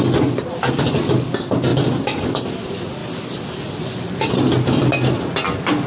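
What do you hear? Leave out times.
A steel ladle scraping and clanking against a large iron wok, stirring scrambled egg and vegetables that sizzle steadily in hot oil.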